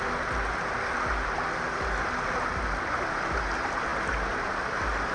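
River water rushing steadily past a rocky bank, with a low, soft thud repeating about every three-quarters of a second beneath it.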